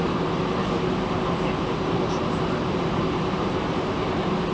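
Airbus A320 cabin noise while taxiing: the jet engines give a steady hum with a constant low tone over an even rush of air, heard from inside the passenger cabin.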